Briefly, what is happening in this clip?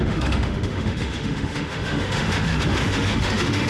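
Small kiddie roller coaster train running along its steel track, its wheels rumbling and clattering over the rails.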